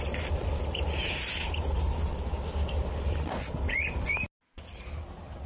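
Outdoor ambience of low wind rumble on the microphone, with a few faint, short bird chirps about three and a half to four seconds in. The sound drops out completely for a moment at an edit about four and a half seconds in, then returns quieter.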